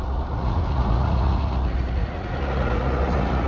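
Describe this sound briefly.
Semi truck's engine and road noise heard inside the cab while driving, a steady low rumble.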